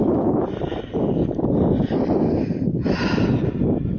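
Wind buffeting the camera microphone in uneven gusts, a loud rumbling rush with no voice over it.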